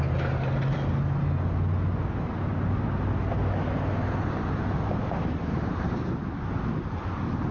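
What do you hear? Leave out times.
Road traffic.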